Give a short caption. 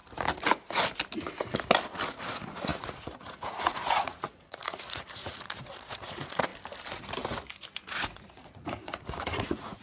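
A cardboard trading-card hobby box (2018 Panini Phoenix football) being torn open by hand.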